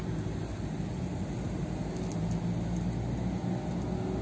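Car driving along a city street, heard from inside the cabin: a steady low rumble of engine and road noise.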